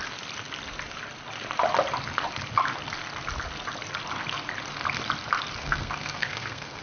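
Whole fish deep-frying in hot oil in a large pan: a steady sizzle with scattered crackles and pops.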